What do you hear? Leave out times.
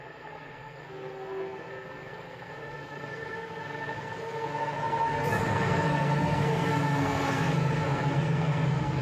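Freightliner Class 70 diesel locomotive, with its GE PowerHaul V16 engine, draws closer and passes with a deep engine drone. A long train of loaded container wagons follows, their wheels rumbling over the rails.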